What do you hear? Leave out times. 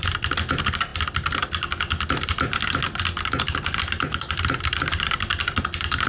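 Typing on an Ajazz K870T mechanical keyboard with Huano Black linear switches.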